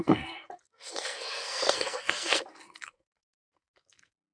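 Close-miked eating sounds: a person chewing a mouthful of rice and pork, with wet mouth noises. They come in two bouts, a short one at the start and a longer one from about a second in, then fall quiet about three seconds in.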